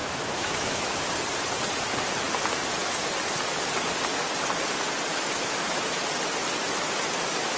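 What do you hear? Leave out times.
Steady rain falling: a dense, even hiss of drops that does not let up.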